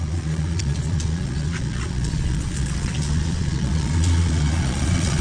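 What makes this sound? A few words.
rumble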